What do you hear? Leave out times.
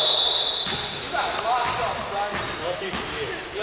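Basketball game play in a gymnasium: a ball bouncing on the hardwood floor amid players' voices calling out, echoing in the large hall.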